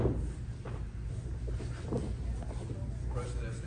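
Brief, scattered human voices, short calls and murmurs, heard about three times over a steady low hum.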